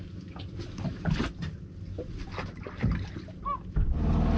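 Scattered knocks and clatter of someone moving about and handling gear on a small fibreglass boat's deck, then about four seconds in a louder steady low rumble with hiss takes over.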